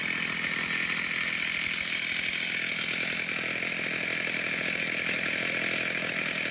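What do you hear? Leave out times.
Stihl chainsaw in a chainsaw mill ripping an ash log lengthwise under full throttle.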